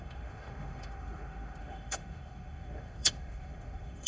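Steady low hum of a car's cabin, with two short sharp clicks, the louder one about three seconds in.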